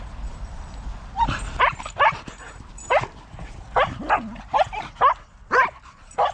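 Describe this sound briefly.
A dog yipping and barking excitedly at treat time.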